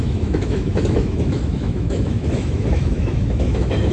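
Freight train of open-top freight cars rolling steadily past: a low rumble of steel wheels on the rails with clickety-clack over the joints.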